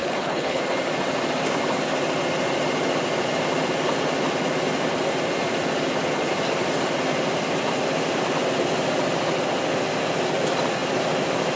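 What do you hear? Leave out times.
Caterpillar C13 diesel engine of a NABI 416.15 transit bus running steadily while the bus is under way.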